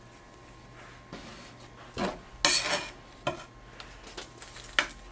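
A kitchen knife scraping and knocking on a plastic cutting board as cut cinnamon rolls are lifted off it and set on a metal baking sheet: about five short separate scrapes and clicks, the loudest a brief scrape about two and a half seconds in.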